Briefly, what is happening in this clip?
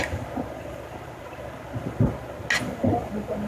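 Metal spoon clinking against a plate while scooping rice and tuna.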